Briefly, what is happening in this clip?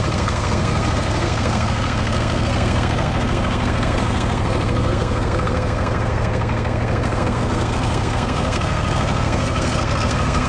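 Walk-behind power tiller's single-cylinder diesel engine running steadily with an even, fast beat while its rotary tines churn the soil.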